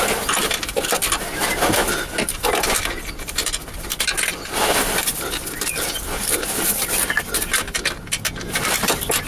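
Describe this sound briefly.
Fast-forwarded workshop sounds of hand tools on the water pump bolts of a Renault D4F engine: quick, irregular metallic clicks and rattles from a ratchet and torque wrench, sped up.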